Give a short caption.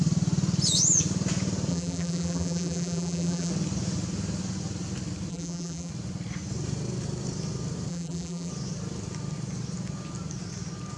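Steady low motor drone that slowly fades.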